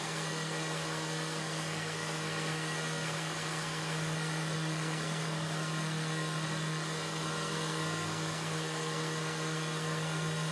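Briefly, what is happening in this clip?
CNC router spindle running steadily while a small bit cuts an outline into carbon fiber sheet: a steady hum with a fainter high whine.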